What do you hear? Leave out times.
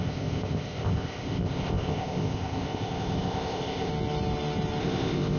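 A small boat's outboard motor running steadily under way. Its pitch rises and falls only slightly.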